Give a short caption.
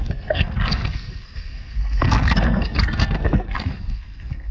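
Water sloshing and gurgling against a camera's waterproof housing as a scuba diver goes in from a boat and sinks below the surface.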